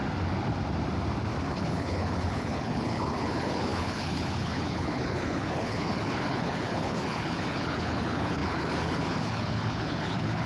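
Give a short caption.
Steady road noise from a car driving along a highway, tyre and wind noise without a break.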